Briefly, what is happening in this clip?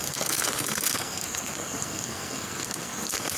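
Plastic snack bag of potato chips crinkling and rustling in irregular bursts as it is handled and torn open.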